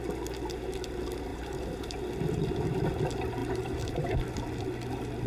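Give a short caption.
Scuba diver's breathing heard underwater through a regulator: a faint hiss as air is drawn in.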